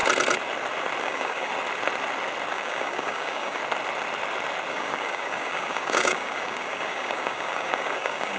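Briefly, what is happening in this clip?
Steady outdoor background hiss with faint high steady tones.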